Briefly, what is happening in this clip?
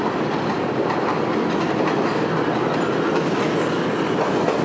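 R160 subway train running along the elevated platform with a steady rumble and clatter of wheels on rail.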